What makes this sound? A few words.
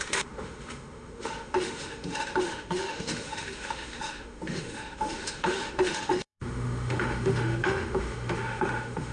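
frying pan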